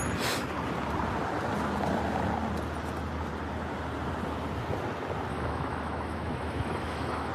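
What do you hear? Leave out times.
City street traffic.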